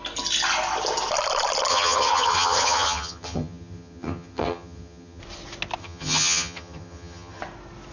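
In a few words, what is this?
water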